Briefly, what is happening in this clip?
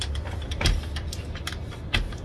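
Snow brush and scraper working over a pickup truck's windshield: irregular scratching strokes and sharp clicking taps of the brush head and scraper on the glass and wipers.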